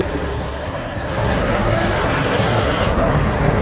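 Steady outdoor vehicle and traffic noise, with a low steady hum joining a little over three seconds in.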